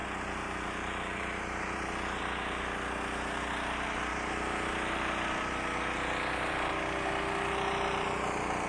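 Westinghouse 9500 portable generators running with a steady engine note under load.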